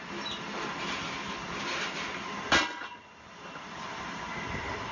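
Guardrail production machinery running with a steady mechanical noise, broken by one loud, sharp metallic bang a little under three seconds in.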